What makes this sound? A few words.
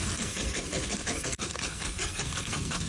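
vegetable chopping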